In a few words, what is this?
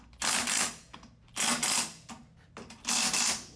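power tool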